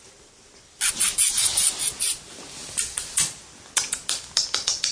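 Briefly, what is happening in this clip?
Kitten's claws scratching and scrabbling on the mesh fabric of a soft pet carrier: fast runs of sharp scratchy strokes in three spells.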